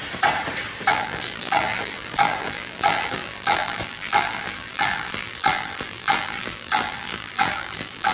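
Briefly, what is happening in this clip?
Hydraulic engine hoist being pumped by hand.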